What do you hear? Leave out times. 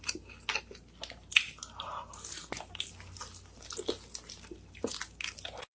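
Close-miked eating sounds.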